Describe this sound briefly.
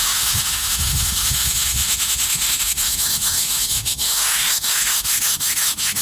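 Hand scrub brush scrubbing the wet face of a flat stone grave marker in fast, even back-and-forth strokes.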